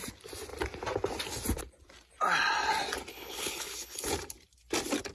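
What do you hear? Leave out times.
A person belly-crawling over gravel in a crawlspace: irregular bursts of scraping and rustling from body and clothing dragging over the stones, with short pauses between moves and a few sharp clicks.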